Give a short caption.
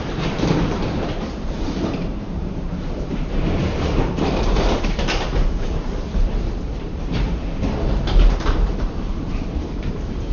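Wheeled suitcases rattling and clicking as they roll along a jet bridge floor, mixed with footsteps, over a steady low rumble.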